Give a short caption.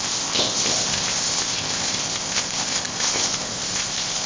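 Trout sizzling on a charcoal grill over glowing mesquite coals: a steady hiss dotted with frequent pops and crackles.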